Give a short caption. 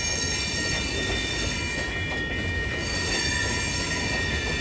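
Train cars rolling past with a steady low rumble, their wheels squealing against the rails in a high-pitched squeal that swells and fades.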